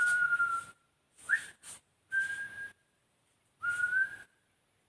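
A person whistling four short notes with gaps between: a held note, a quick upward slide, a steady note, and a slightly rising note near the end.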